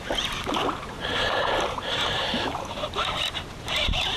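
Water splashing in short spells as a bass strikes a topwater frog lure and thrashes on the line next to a canoe, with a few sharp clicks and a single dull knock against the canoe near the end.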